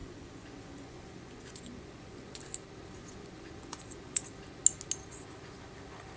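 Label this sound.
spoon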